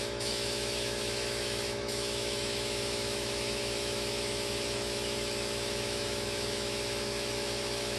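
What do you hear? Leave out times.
Paint spray gun hissing as lacquer is sprayed in long passes, with a steady machine hum underneath.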